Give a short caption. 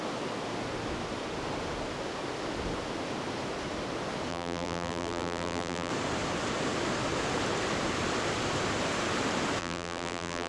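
Steady rush of river current.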